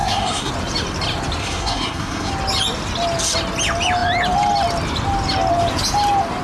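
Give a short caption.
Many aviary birds chirping and twittering in quick, scattered calls, over a low run of held notes that step up and down.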